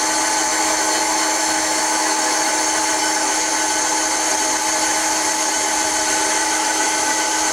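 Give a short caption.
Woodworking bandsaw running with a steady hum and whine while its blade cuts a curve in a board in short straight segments.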